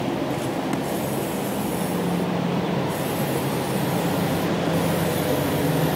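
Aerosol spray-paint can hissing in long bursts with two short breaks, over a steady low rumble. One sharp click about half a second in.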